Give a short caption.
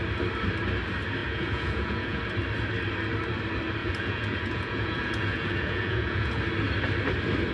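Freight train of tank cars rolling past.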